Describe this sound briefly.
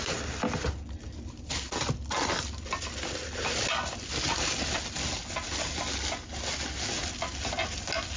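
Bubble wrap crinkling and rustling as a wrapped part is handled and lifted out of a cardboard box: a run of irregular small crackles.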